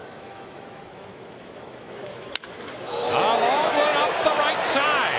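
Ballpark crowd murmuring, then the sharp crack of the bat meeting the pitch about two seconds in, followed by the crowd swelling into loud cheering and shouting as the home run flies toward the stands.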